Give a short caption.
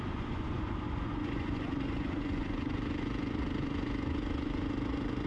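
Dirt bike engine running at road speed, heard from the rider's seat over wind and road noise.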